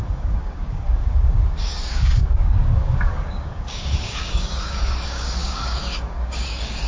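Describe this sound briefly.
Aerosol spray paint can hissing as paint is sprayed onto a railway wagon.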